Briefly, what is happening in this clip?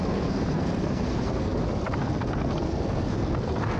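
Loud, steady wind rush buffeting the camera's microphone at downhill longboarding speed, heaviest in the low rumble, with a couple of brief surges.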